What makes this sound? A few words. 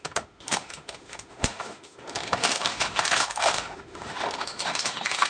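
plastic wrap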